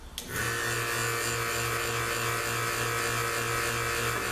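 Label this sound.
vacuum pump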